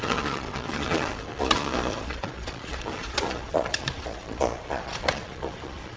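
Shredded cheddar being shaken from a plastic bag and spread by hand over macaroni in a skillet: irregular soft rustles, crinkles of the bag and light taps.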